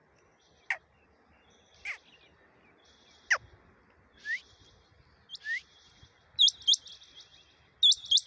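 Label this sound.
quail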